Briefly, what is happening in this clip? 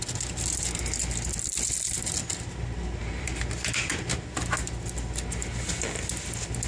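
Small plastic clicks and rattles as AA batteries and the battery cover are handled and fitted into the battery compartment of a Casio ClassPad II graphing calculator, with bursts of plastic rustling in between.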